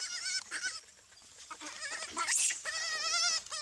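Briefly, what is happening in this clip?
Baby long-tailed macaque crying in distress: a string of high, quavering cries.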